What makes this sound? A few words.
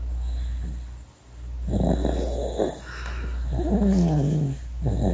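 baby snoring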